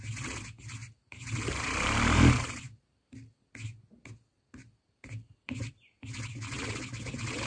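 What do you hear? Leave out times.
775 DC motor spinning a nebulizer's air piston compressor through a drill chuck.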